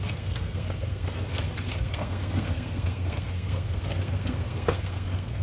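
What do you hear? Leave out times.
Steady low hum of the boat's idling outboard motor, with scattered clicking and rustling of live crawfish shaken from a mesh trap onto a metal sorting table.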